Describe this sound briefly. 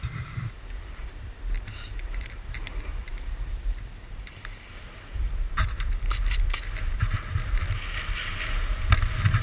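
Snowboard sliding and scraping over packed snow during a downhill run, with wind rumbling on the camera microphone.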